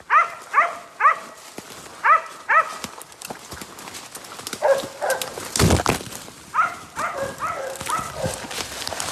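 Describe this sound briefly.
West Siberian Laikas barking steadily in quick runs of short barks at a bear treed some distance off.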